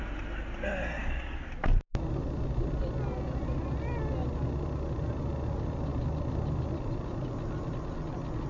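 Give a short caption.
Dashcam audio from inside a moving car.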